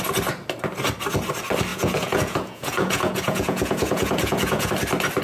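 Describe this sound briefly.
Plastic plunger-style manual food chopper being pumped rapidly up and down, its blades clacking and crunching through dry cheese puffs.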